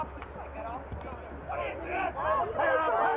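Indistinct shouting voices of spectators on the sideline of a Gaelic football match, louder over the last two seconds.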